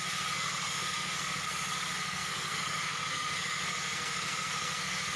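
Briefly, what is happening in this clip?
Band saw ripping a log lengthwise, running steadily with a high whine over the throb of the 24 hp Dongfeng diesel engine that drives it.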